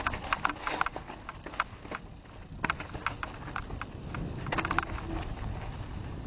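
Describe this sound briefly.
Mountain bike ridden over rocky dirt singletrack: tyres crunching over gravel and stones, with the bike rattling and knocking sharply over rocks, under a steady rumble of wind buffeting the microphone.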